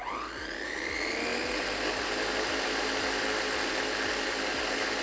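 WORX WG779E.2 40V lithium-ion cordless lawn mower's electric motor and blade spinning up with a rising whine over the first second and a half, then running steadily until it is switched off at the end.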